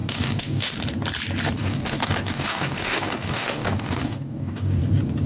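Foil Pokémon booster pack wrapper crinkling as it is opened and handled, a dense crackle that dies down near the end.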